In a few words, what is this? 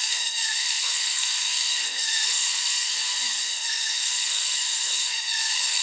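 cicada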